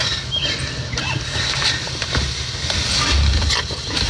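Hands working on parts in a truck's dash: scattered light clicks and knocks over a low steady hum.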